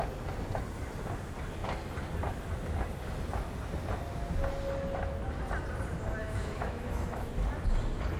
Katowice Dworzec - station walk
walking around, waiting for the train
(Sony PCM D50, DPA4060)